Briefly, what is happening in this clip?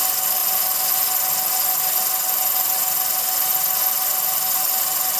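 Film projector running: a steady mechanical whir with constant high-pitched whines and no change in speed.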